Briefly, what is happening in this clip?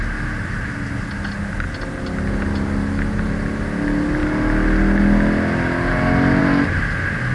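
BMW M3 E90's 4.0-litre V8 heard from inside the cabin under hard acceleration.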